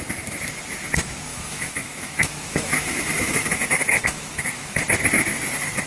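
Mechanical pencil scratching on paper in short drawing strokes, with several sharp clicks at uneven intervals.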